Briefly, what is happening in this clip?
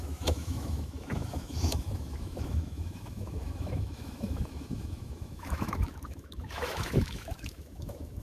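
Small boat working slowly along a crab trotline, the line running up over a side-mounted roller: water splashing and lapping at the hull.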